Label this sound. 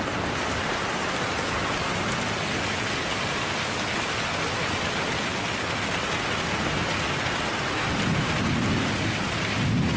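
rain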